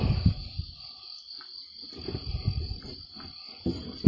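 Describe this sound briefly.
Steady high insect chirring, with muffled rustles and bumps from a tapah catfish being gripped and turned by hand in a mesh landing net.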